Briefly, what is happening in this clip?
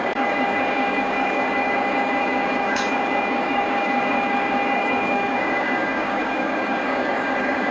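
Large engine-driven machinery running steadily, a constant mechanical hum with several high whining tones held over it.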